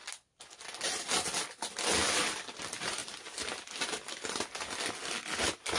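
Gift wrapping paper being torn and crumpled as a package is unwrapped by hand: irregular crinkling and rustling, loudest about two seconds in.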